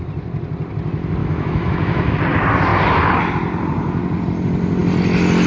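Motorcycle hauling an overloaded cargo cart, its engine running steadily, growing louder near the end as it pulls away under the load. A rush of noise swells and fades around the middle.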